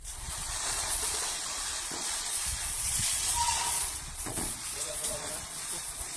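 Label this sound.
metal sheets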